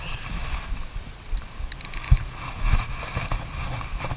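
Low, uneven rumble of wind and handling noise on a chest-mounted action camera's microphone, with a quick run of sharp clicks about two seconds in and a single thump just after.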